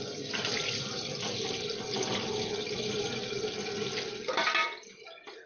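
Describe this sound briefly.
Kitchen spray tap running into a stainless steel pot of meat in a steel sink, water splashing and being poured off, with a few sharp knocks of the pot against the sink.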